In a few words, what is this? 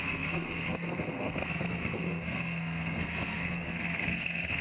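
powerboat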